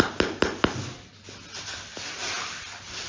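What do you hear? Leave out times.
A metal spoon working in a paper tub of chocolate ice cream.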